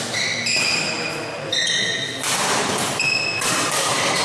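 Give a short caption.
Badminton rally.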